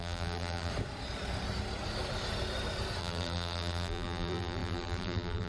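Steady rumble of car engines running, with no speech.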